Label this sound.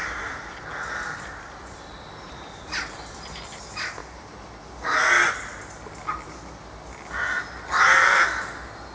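crow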